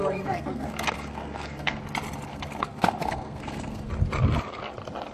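Longboard wheels rolling on a concrete sidewalk, with irregular knocks as the board runs over the slab joints.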